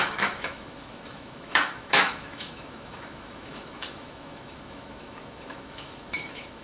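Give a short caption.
Metal chopsticks and spoons clinking and tapping against ceramic bowls and plates during a meal: a scattering of sharp, irregular clinks.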